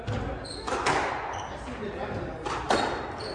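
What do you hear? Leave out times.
Squash rally.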